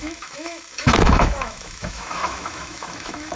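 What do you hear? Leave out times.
Plastic water bottles flipped and landing on a table.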